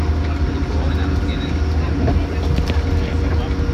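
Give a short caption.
Cabin of a moving passenger train: a steady low rumble with a constant hum, and a few scattered clicks and knocks.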